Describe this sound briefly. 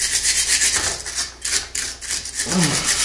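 Hand brush scrubbing loose, flaking paint off a cast-iron lathe pulley hub and shaft in quick back-and-forth strokes.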